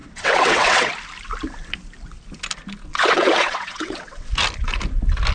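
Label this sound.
water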